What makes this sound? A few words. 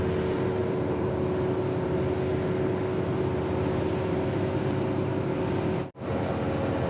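ambulance engine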